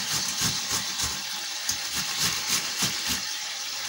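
Ripe tomatoes being grated on a metal box grater: a run of short, wet rasping strokes, about three a second.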